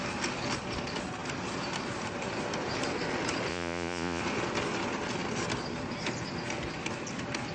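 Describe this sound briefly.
Battery-powered Tomy Plarail toy train running on plastic track: a steady whirring run noise with many quick clicks and rattles from the wheels on the track.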